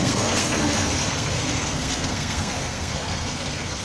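Heavy truck's diesel engine running with a low rumble under a steady loud hiss.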